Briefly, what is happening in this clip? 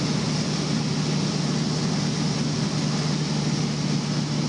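Light single-engine propeller plane's engine and propeller droning steadily, heard from inside the cabin, with a strong, even low hum.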